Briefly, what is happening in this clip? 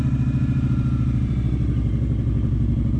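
2019 Kawasaki Vaquero's V-twin engine running steadily at idle, with an even, pulsing exhaust beat.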